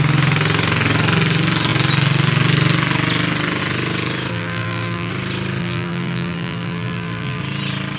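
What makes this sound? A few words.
engine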